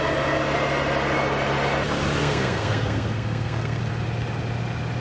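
Electric winch on a Toyota Tacoma's front bumper running, a steady mechanical hum that drops a little in pitch about two and a half seconds in.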